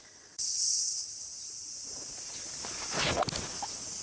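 A golf swing with a 7-wood from the rough: a short whoosh and the club striking the ball about three seconds in, caught off the heel.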